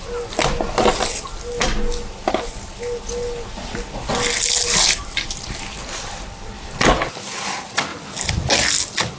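Light knocks and rubbing of wooden cutting boards on a wooden table, then soft wet slaps and squishes of thin raw meat slices being laid on a board and pressed flat by hand.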